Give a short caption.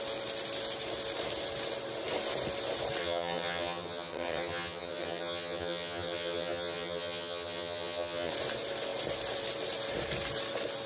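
Vacmaster vacuum cleaner running steadily while its clear plastic wand sucks up coins, beads, sequins and pull tabs from a tub, the small hard pieces rattling and clicking up through the tube.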